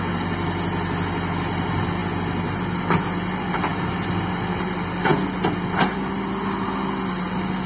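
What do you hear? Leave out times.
Diesel engine of a backhoe loader running steadily while it digs and loads soil, with sharp metal clanks from the bucket and arms scattered through.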